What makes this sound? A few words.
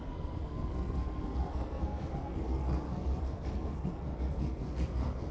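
train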